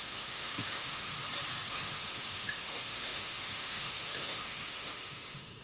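Oyster mushrooms frying with onion and tomato in a pan, sizzling steadily with light scrapes as they are stirred with a metal spatula; freshly added, they are cooking down until they release their water. The sizzle fades near the end and cuts back in abruptly.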